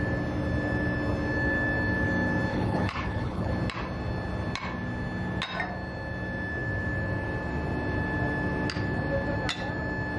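A steady high-pitched machine whine, with about seven sharp metallic clinks scattered through it, some ringing briefly, typical of metal parts being handled or knocked during machining.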